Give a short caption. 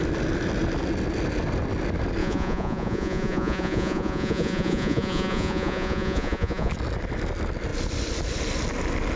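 Wind rushing over the microphone, mixed with urethane longboard wheels rolling on asphalt, during a fast downhill skateboard run.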